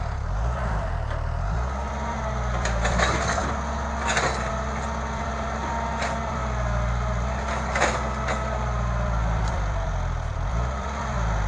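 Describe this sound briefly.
Hitachi hydraulic excavator's diesel engine running steadily, its pitch dipping and recovering several times as the machine works under load.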